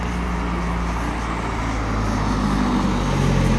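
A car engine humming low as the car drives past on the street, growing louder toward the end and cutting off suddenly.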